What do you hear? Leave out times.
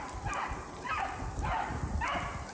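Hounds baying in a run of short, repeated cries while running a hare's track.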